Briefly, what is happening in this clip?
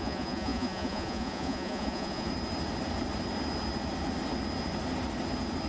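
Helicopter's engine and rotors running steadily in cruising flight, heard inside the passenger cabin: a loud, unbroken din with a thin high whine over it.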